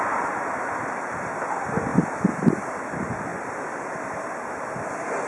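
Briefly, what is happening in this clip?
Outdoor ambience: a steady rush of background noise.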